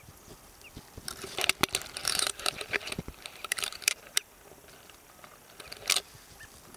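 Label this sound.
rustling branches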